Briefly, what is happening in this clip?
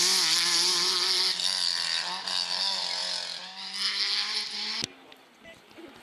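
Rally car engine at stage speed, building as the car comes closer, with the revs rising and falling through gear changes and corners.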